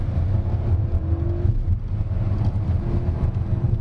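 Inside the cabin of a Lynk & Co 01 PHEV accelerating hard in sport mode: its 1.5-litre turbocharged three-cylinder engine runs under load over a steady low rumble.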